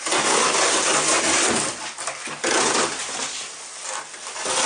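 Extrema Ratio Task C knife sawing through a corrugated cardboard box, with rasping strokes and crackling cardboard. It goes quieter for a moment about three and a half seconds in, then starts again near the end.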